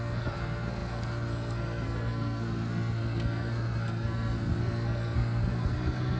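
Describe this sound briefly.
Outboard motor pushing an aluminium jon boat along.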